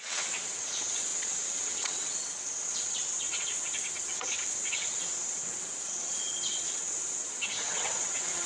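Steady high-pitched drone of insects, with two sharp clicks: one about two seconds in and a louder one a little after four seconds.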